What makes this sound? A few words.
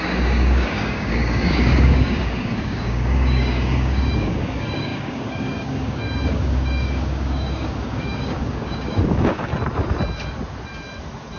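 reversing alarm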